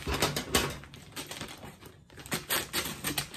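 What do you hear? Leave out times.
Paper packaging of an airmail parcel being handled.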